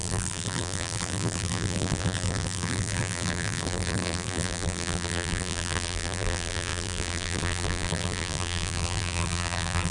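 Supermarine Spitfire's V12 piston engine running steadily on the ground, a deep even drone.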